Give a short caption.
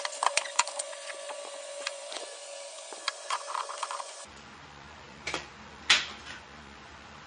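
Many sharp clicks, knocks and rattles from cables, plugs and desk items being handled at a desktop computer.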